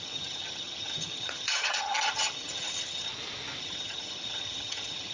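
A brief clatter of metallic clinks about one and a half seconds in, the first the loudest, each with a short ring: small metal parts knocking against the steel drip tray under the master cylinder.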